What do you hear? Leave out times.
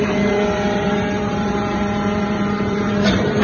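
Hydraulic metal-chip briquetting press running.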